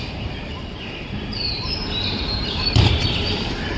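A single sharp thud of a football being kicked on an artificial-turf pitch about three seconds in, over quiet outdoor ambience with faint bird chirps.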